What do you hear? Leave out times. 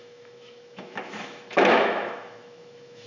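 Paintbrush work on a stretched canvas on a wooden easel: irregular scrubbing strokes and a few knocks against the easel.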